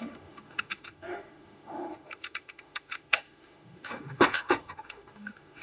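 Plastic toy train locomotive handled in the hand, making scattered light clicks and taps at irregular intervals, a few louder ones around the middle.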